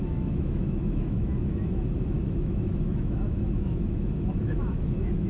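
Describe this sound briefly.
Boeing 747-400 cabin noise in flight: a loud, steady, deep rush of airflow and engine noise that holds even throughout.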